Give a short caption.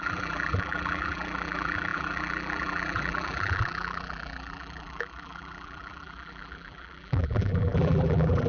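The small engine of a motorized wooden longboat runs steadily at speed on a river, with spray splashing over the bow.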